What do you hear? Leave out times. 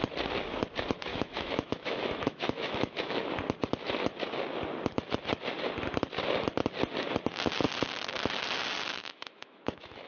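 Fireworks display: a dense, unbroken run of bangs over constant crackling.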